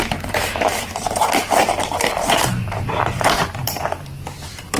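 Cardboard box and crinkly plastic packaging being handled, with scattered short rustles, crinkles and taps as a small kit in a clear plastic bag is taken out of its box.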